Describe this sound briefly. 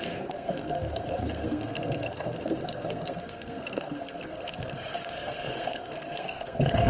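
Scuba regulator breathing heard underwater.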